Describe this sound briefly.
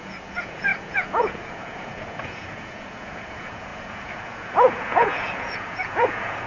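Dogs barking in several short volleys, about four bouts.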